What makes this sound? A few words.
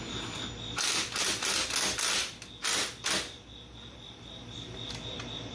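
power tool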